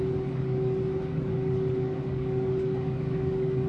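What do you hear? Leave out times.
Steady cabin hum inside a parked Airbus A319 before engine start: a constant drone of the aircraft's systems and ventilation, with a strong steady mid-pitched tone over it.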